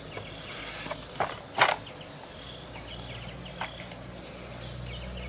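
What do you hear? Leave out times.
Steady high-pitched buzzing of insects outdoors, with scattered sharp knocks and snaps over it.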